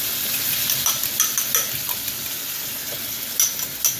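Shrimp and sausage frying in hot oil in a wok, a steady sizzle with several sharp clicks and clinks over it, some ringing briefly.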